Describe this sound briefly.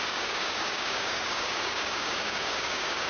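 Steady outdoor ambience in a forested gorge: an even rushing hiss that never changes.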